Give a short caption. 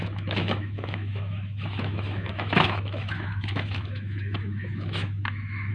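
Sheets of paper being crumpled and torn by a toddler's hands.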